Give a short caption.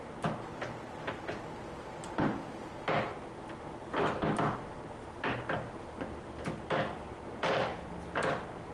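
Repeated irregular clicks and clunks of the speed-change levers on a Webb WL435 gap lathe's headstock being shifted to select a new spindle speed.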